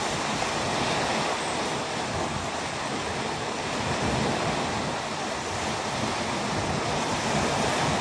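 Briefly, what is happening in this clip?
Calm sea washing gently in small waves, a steady rush that swells a little louder now and then.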